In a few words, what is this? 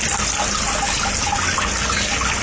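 water pouring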